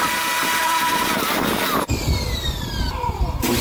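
John Deere A16 pressure washer running: the pump motor whines steadily under the hiss of the water jet. About two seconds in the spray stops suddenly and the motor's pitch falls as it slows, then it picks up again near the end.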